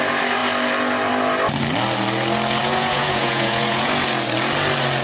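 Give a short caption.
Drag racing car engines in several edited runs one after another.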